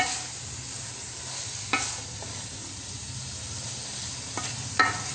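Shredded cabbage being stirred into frying mutton and gravy in a metal pot with a large spoon, over a steady sizzle. The spoon knocks sharply against the pot a few times, loudest about five seconds in.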